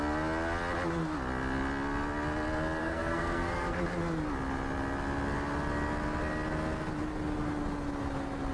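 KTM Duke 250's single-cylinder engine pulling away under acceleration. The revs climb, drop with an upshift about one and a half seconds in, climb again and drop with another upshift about four and a half seconds in, then hold steady at cruising speed with the pitch easing slightly.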